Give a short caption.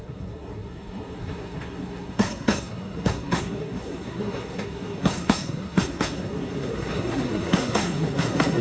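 R46 subway train pulling out of the station.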